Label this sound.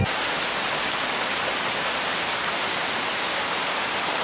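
birds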